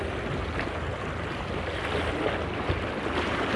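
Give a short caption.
Small sea waves washing against a rocky shore.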